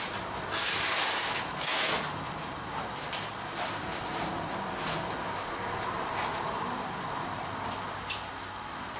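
Hook-and-loop (Velcro) strap of a blood pressure cuff being pulled apart: a long rasping rip about half a second in, then a short second rip, followed by faint clicks and rustles of the cuff being handled.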